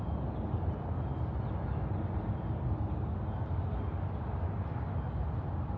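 A steady low rumble of outdoor background noise, with a few faint high chirps now and then.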